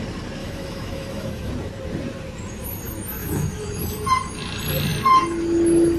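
Bus engine running with a steady low rumble, heard from inside the moving bus. Near the end come a few short pitched tones, the last a longer low held one.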